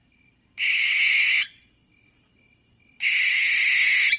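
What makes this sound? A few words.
owl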